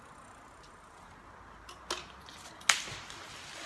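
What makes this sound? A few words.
splash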